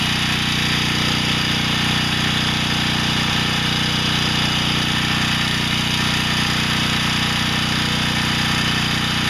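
Troy-Bilt portable generator's small engine running steadily under no load.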